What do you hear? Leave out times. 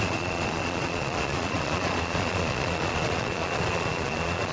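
Shallow rocky stream rushing and splashing over boulders and cobbles in a steady rush of water, with a steady high-pitched tone held over it.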